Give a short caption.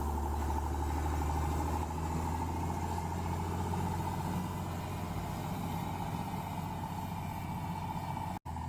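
LiuGong 414 motor grader's diesel engine running steadily as it works.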